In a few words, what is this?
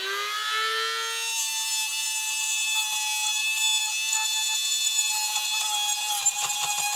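rotary tool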